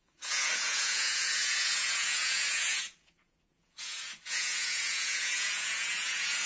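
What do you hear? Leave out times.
Handheld steam cleaner jetting steam onto curtain fabric to steam-iron it smooth, heard as bursts of hiss.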